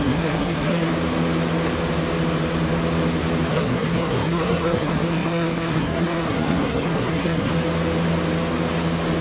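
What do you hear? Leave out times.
A steady mechanical hum, a low drone with several constant tones under an even hiss.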